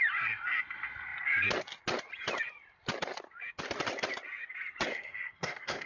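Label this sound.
shotgun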